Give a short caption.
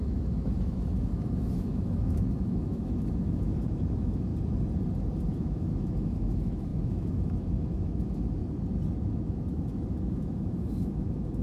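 Jet airliner cabin noise on final approach: a steady engine and airflow rumble.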